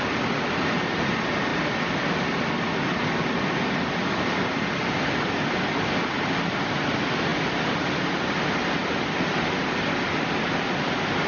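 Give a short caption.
Ceccato Aquarama Stargate S7 rollover car wash gantry running over a car.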